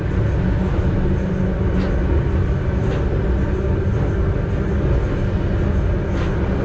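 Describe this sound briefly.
Vintage electric suburban train running along the track, heard from inside the driver's cab: a steady low rumble of wheels on rails and running gear.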